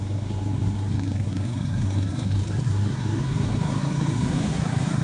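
Small engine of a six-wheeled amphibious all-terrain vehicle running steadily as it drives slowly closer, growing a little louder.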